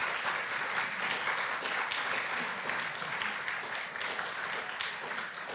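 Audience applauding, a steady mass of hand claps that eases slightly near the end.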